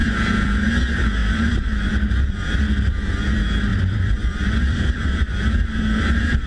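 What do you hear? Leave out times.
1992 Polaris Indy Lite 340 snowmobile's two-stroke engine running while the sled rides along the trail, its pitch wavering up and down.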